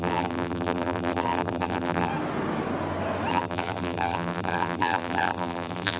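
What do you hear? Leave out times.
A baby macaque giving a string of short, high-pitched squeaks and whimpers, over a steady low hum.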